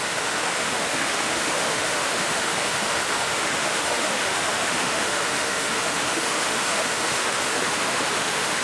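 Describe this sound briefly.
Water of a small forest stream and waterfall rushing over rocks, a steady even rush.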